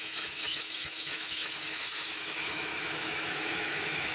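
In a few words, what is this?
vacuum cleaner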